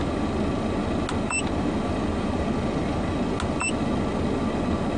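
Two button presses on a handheld automotive scan tool's keypad, about two seconds apart, each a click followed by a short high beep. Under them runs the steady low hum of the car's engine idling.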